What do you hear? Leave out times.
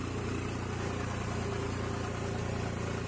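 Tractor's diesel engine running steadily under load as the tractor is driven across a harvested paddy field, heard from the driver's seat.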